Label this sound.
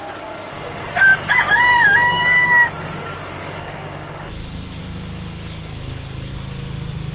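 rooster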